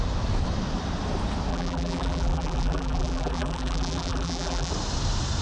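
Steady outdoor background noise with a low rumble, like light wind on the microphone; no engine is running.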